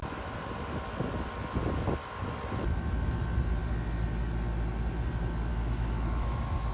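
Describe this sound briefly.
Air-conditioning condensing unit running, a steady fan-and-compressor hum.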